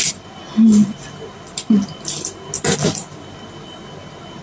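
Metal fork clicking and scraping against a foil-covered plate while twirling chowmein noodles: a few sharp clicks, the loudest near the three-second mark, then quiet. A couple of brief low hums from the eater in between.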